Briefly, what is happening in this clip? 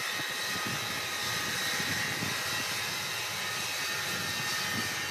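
Large band sawmill running, its blade cutting through a giant log with a steady high-pitched whine and hiss.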